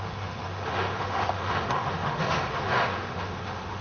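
Hydraulic excavator's diesel engine running steadily under load while it demolishes a brick building, with several irregular crunches and crashes of breaking masonry and falling debris.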